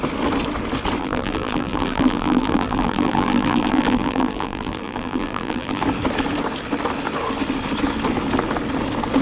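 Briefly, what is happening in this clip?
Mountain bike ridden over a dry, stony dirt trail: tyre noise on dirt and loose stones, with the bike and its handlebar-mounted camera rattling and knocking over bumps.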